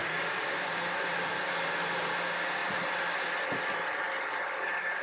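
Small personal blender's motor switching on and running steadily at full speed with a loud, even whir, blending fruit, pak choi, seeds and almond milk into a smoothie.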